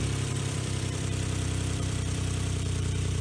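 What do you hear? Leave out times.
A Saab 900 SE's V6 is turned over on the starter with the key.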